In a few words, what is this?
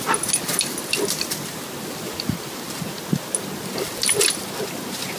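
rustling leaves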